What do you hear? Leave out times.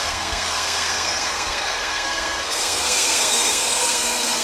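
Table saw running and making three rip cuts through sheet stock.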